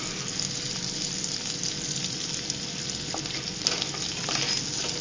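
Chopped garlic and a lump of butter sizzling steadily in hot oil in a nonstick pan, the butter melting as the base of a white sauce, with a few light taps of a spatula stirring.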